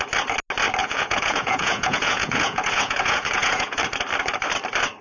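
Rapid, irregular clicking and rattling of a sewer inspection camera's push cable being fed down the line, with a brief break about half a second in, stopping shortly before the end.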